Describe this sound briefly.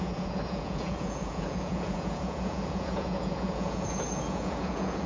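Railway coaches rolling slowly over rail joints and switches.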